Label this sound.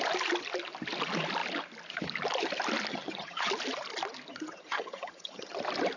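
kayak paddle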